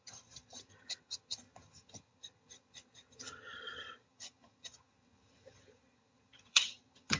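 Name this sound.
marker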